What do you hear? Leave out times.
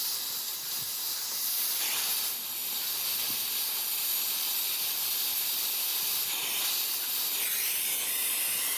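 A pressurised jet hissing steadily.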